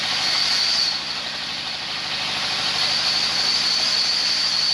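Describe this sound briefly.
Sawmill band saw running steadily while its blade cuts a large log lengthwise, a high whine coming and going several times as the log is fed through.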